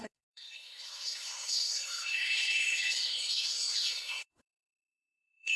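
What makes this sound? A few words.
ding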